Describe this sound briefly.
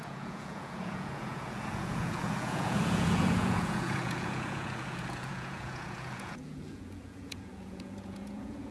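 Cars driving past on a busy street.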